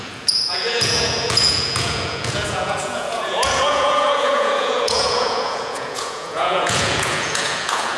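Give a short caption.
A basketball bouncing on a wooden indoor court, with voices and short high squeaks echoing around a large sports hall.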